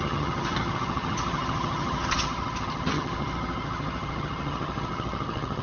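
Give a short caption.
Rotary dual-head cup filling and sealing machine running: a steady motor hum with irregular sharp clacks and short bursts of air from its pneumatic parts.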